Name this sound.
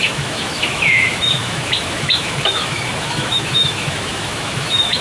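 animal calls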